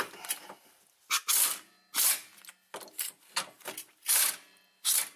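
Impact wrench run in several short bursts, snugging up the rear brake caliper mounting bracket bolts, with metal clicks between bursts.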